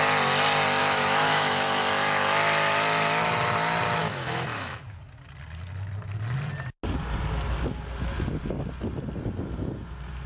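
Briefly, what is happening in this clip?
Modified mini pulling tractor's engine running at high revs under load as it drags a weight-transfer sled, its pitch wavering and dipping with the load.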